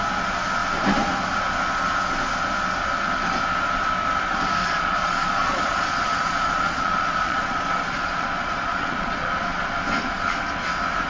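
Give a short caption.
A JR Central 311 series electric train running at steady speed on the rails, with a steady whine that neither rises nor falls over its running noise.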